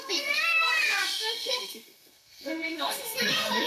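Children's voices talking and calling out, high-pitched, with a brief drop to silence about two seconds in.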